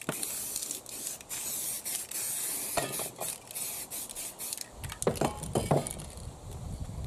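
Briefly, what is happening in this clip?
Aerosol spray-paint cans hissing in repeated short bursts as paint is sprayed onto a stencil. Sharp knocks and clinks come between the bursts.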